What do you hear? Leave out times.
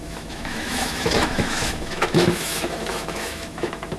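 Cardboard shipping boxes being handled and stacked.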